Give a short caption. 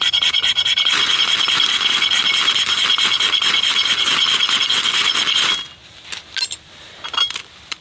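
A ferrocerium fire-starter rod scraped hard and fast with a striker, a quick run of rasping strokes that throws sparks onto paper tinder to light the kindling.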